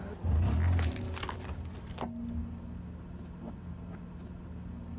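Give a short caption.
A car's tyre rolling over small objects on asphalt.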